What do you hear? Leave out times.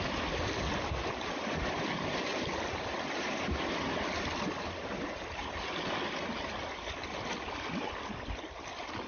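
Running water.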